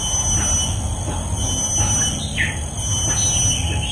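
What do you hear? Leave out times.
Insects shrilling in the surrounding forest: thin, steady high-pitched tones that break off and start again.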